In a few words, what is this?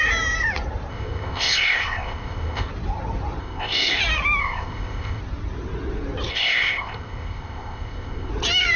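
cat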